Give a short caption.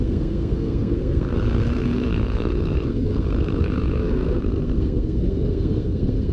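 Single-cylinder four-stroke dual-sport motorcycle engine under way, heard from a helmet or bike-mounted action camera, its pitch rising and falling with the throttle over a heavy rumble of wind and road noise.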